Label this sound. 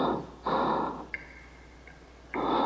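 breathing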